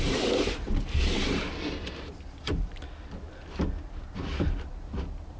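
A large floor panel being slid and scraped into the cargo floor of a van, then knocking a few times as it is set down into place.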